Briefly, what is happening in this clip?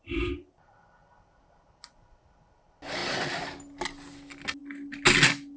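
A single stroke of a hand file across the steel threads of a monkey wrench's adjusting screw.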